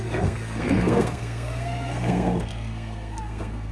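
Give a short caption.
Holden Adventra's V6 engine running under throttle on a steep dirt climb, revs rising and falling, wheels spinning in loose dirt. This is the brake-based traction control braking the slipping wheel to send drive to the wheel with grip.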